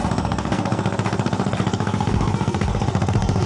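Small wooden motorboat's engine chugging in rapid, even pulses as the boat passes.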